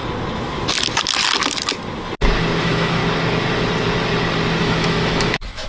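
A short run of crinkling and clatter, then, after a cut, a steady car-cabin drone of engine and road noise with a low hum, lasting about three seconds.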